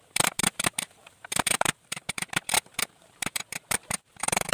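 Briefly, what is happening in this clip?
Wood chisel struck with a hammer in irregular runs of sharp knocks, chopping out a mortise in a pallet-wood board.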